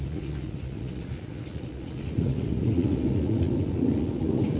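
Rolling thunder: a low rumble that swells louder about two seconds in.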